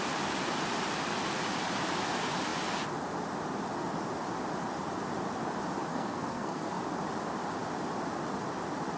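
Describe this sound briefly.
River water rushing over rocks in rapids and down a waterfall: a steady, loud rush whose hiss brightens and dulls abruptly a few times.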